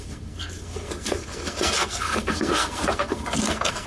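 A cardboard mailer box being handled and opened by hand: scattered rustles, scrapes and light taps of the flaps and packaging.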